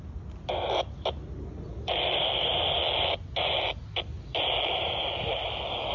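Radio receiver hissing static with the squelch open and no voice coming through, cutting in and out abruptly. There are short bursts in the first two seconds, then nearly continuous hiss with a few brief drop-outs.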